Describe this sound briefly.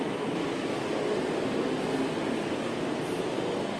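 A steady mechanical drone with a rushing hiss, unchanging in level.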